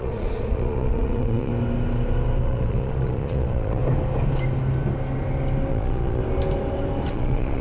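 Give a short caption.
Tobu 10000 series electric train running: its motor and gear whine climbs slowly in pitch as it gathers speed, over a steady low hum, with scattered clicks of the wheels on rail joints.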